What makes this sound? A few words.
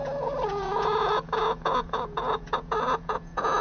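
chicken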